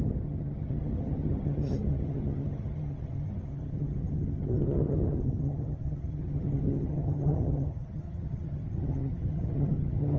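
Wind buffeting the camera's microphone in flight under a tandem paraglider: a loud, gusting low rumble that eases off briefly and swells again about four and a half seconds in.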